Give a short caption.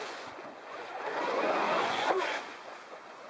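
Radio-controlled model jet boat under way: its motor whines, rising and falling in pitch with the throttle, over the rush of its water jet and spray.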